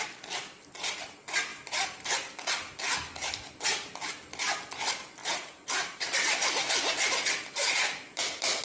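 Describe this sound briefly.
Metal spoon scraping and rubbing thick bael (wood apple) pulp through a stainless-steel mesh strainer, pressing the fibres out. It starts as a continuous scrape.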